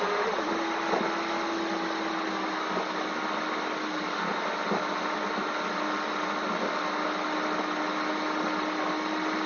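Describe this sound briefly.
A car driving on an urban highway, heard from inside the cabin: steady engine and road noise.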